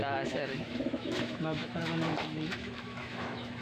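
Domestic pigeons cooing, a few low coos about halfway through.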